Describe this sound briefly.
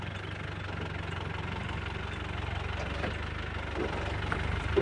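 Land Rover 110 Defender engine running at low revs as it crawls over rutted off-road ground.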